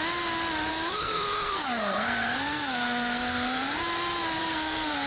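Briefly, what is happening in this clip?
FPV racing quadcopter's electric motors and propellers whining.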